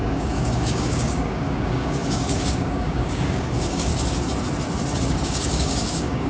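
A paintbrush scrubbing and dabbing on paper, a dry hiss in three spells, the last and longest near the end, over a steady low room hum.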